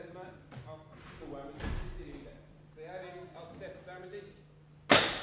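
Children's voices chattering in a large hall, then near the end a single loud, sharp crack that rings out briefly.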